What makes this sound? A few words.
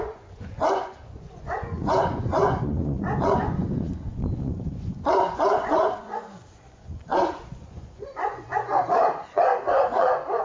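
dog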